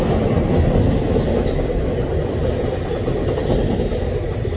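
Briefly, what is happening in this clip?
Covered hopper cars of a freight train rolling past.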